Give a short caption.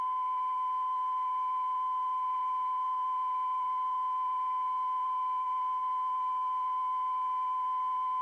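Broadcast line-up tone: the standard 1 kHz reference tone that accompanies colour bars, one steady, unbroken pitch at a constant level.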